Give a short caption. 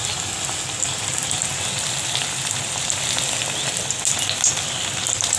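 Besan-battered stuffed tomatoes deep-frying in hot oil in a karahi: a steady sizzle with scattered crackles and pops.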